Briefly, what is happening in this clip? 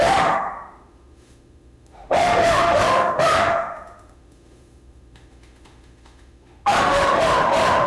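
A young dog barking in repeated loud volleys of quick barks at an old dog that does not respond because it is deaf.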